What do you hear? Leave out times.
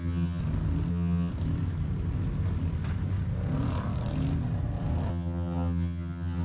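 Side-by-side UTV engine running with a steady low drone while driving along a trail.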